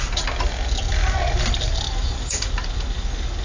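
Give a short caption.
Sony CDP-X55ES CD player's disc mechanism spinning a disc up and slowing it down.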